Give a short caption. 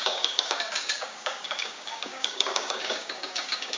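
Steel carving chisel pushed by hand into a small wooden figure clamped in a bench vise: a quick run of short scraping clicks as it pares off small chips.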